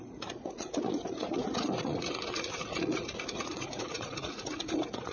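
Small battery motor of a Trackmaster or Plarail toy train running, with a steady, rapid clicking rattle of its gears and wheels.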